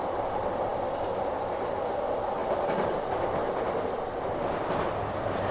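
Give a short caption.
Running noise inside a Yamanote Line electric train at speed.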